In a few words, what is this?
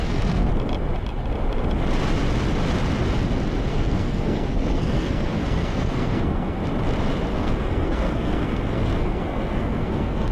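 wind noise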